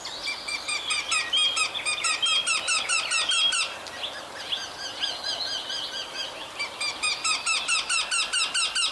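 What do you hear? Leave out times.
Wetland animal calls.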